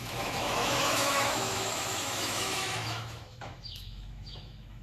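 Sectional overhead garage door rising on an electric opener: the motor hums and the panels' rollers rattle along the steel tracks. The noise drops away about three and a half seconds in as the door reaches fully open.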